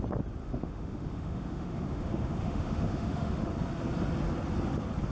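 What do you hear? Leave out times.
Wind buffeting the microphone over small waves washing and breaking at the water's edge, a dense low rumble.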